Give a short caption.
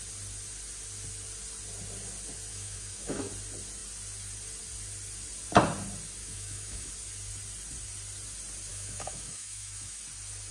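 Dishes and kitchen utensils being handled, clinking and clattering.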